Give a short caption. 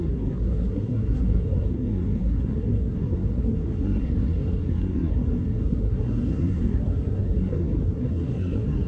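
Steady cabin rumble of an Airbus A319 in flight, engine and airflow noise heard from a window seat as the airliner descends on approach.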